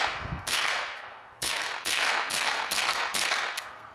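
A small semi-automatic rifle fitted with a 3D-printed PLA suppressor, firing about eight shots in quick, uneven succession. Each shot is a sharp crack with a short ringing tail; the supersonic crack of the fast ammunition still comes through the suppressor.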